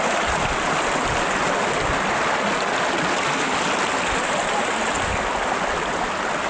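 Shallow rocky stream rushing and burbling steadily over stones and small cascades.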